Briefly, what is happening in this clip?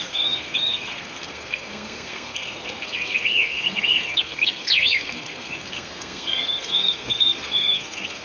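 Several small birds chirping and singing.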